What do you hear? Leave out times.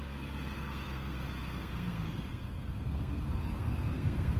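An engine runs steadily with an even hum.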